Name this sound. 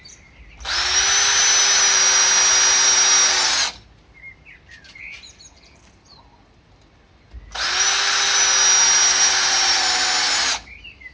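cordless drill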